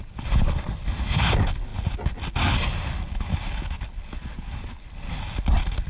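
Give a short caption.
Irregular knocks and clicks from a rod and spinning reel being worked in a plastic kayak.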